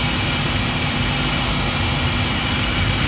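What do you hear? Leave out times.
Hot air rework gun blowing a steady stream of hot air onto a laptop motherboard's GPU chip to melt its solder for removal: a continuous, even hiss with a faint low hum underneath.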